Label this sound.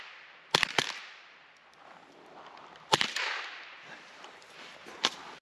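rifle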